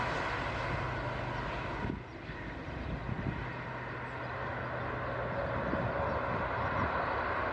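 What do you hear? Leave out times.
Airbus A320 jet engines on landing approach. The sound builds as the airliner nears and passes, with a high whine that slides slightly down in pitch.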